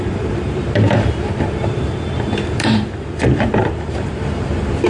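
Kitchen handling noises: a few separate clicks and knocks, with a quick cluster of them about three and a half seconds in.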